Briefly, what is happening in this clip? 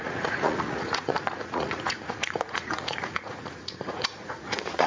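Close-up chewing and crunching of a chocolate-and-nut coated ice cream bar: the crisp coating cracks in many small, quick crackles, with wet mouth sounds.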